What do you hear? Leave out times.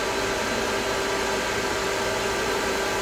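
Steady background hiss with a faint, even hum; no distinct events.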